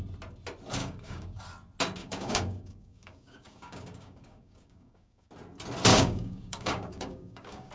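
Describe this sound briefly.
Irregular knocks, thunks and rustling of objects being handled, moved and set down around an open furnace cabinet, with a few louder knocks scattered through.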